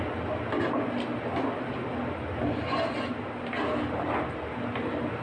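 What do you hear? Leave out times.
Wooden spoon stirring thickened milk rice pudding in a non-stick pot, scraping along the bottom and sides in repeated strokes.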